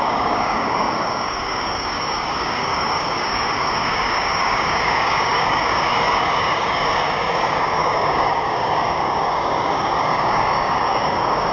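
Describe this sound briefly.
Distant Airbus A330 jet engines running as the airliner taxis onto the runway: a steady rushing hiss with a thin high whine, swelling and easing a little.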